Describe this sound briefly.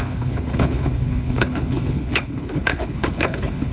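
Plastic interior trim panels of a Toyota Prado 150 being pressed and knocked back into place by hand, with irregular sharp clicks and knocks as the plastic clips seat, over a steady low hum.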